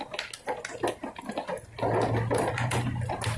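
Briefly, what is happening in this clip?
Heavy rain falling and dripping close by: a dense, uneven patter of drops splattering.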